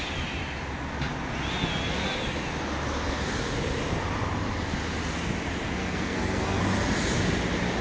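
Steady low diesel engine rumble from construction machinery, swelling a little toward the end, over a wash of traffic-like noise.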